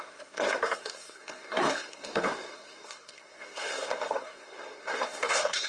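Handling noise: a string of irregular short knocks, scuffs and rustles, as of hands and gear moving against the truck's interior trim and floor, with a slightly longer rustle past the middle and a cluster of knocks near the end.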